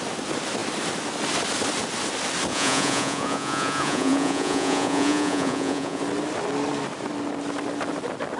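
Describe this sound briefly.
Yamaha V6 150 outboard motor running at speed while towing, its steady drone mixed with the loud rush of the wake and spray and wind buffeting the microphone.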